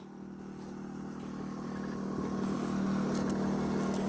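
Small portable generator running steadily, a low engine hum that grows louder over the few seconds; it is powering the travel trailer.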